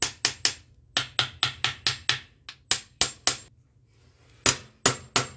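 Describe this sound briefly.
Hammer blows driving a new suspension bushing into a trailing arm's eye.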